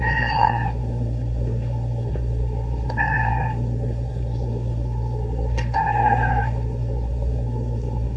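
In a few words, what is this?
cat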